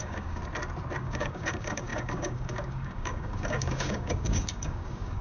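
Quick, irregular metallic clicking and ticking as a bolt is turned by hand into a car's transmission mount, over a low steady hum.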